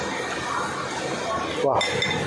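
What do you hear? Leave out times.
A man's long, falling "mmm" of enjoyment while chewing, over steady room hiss.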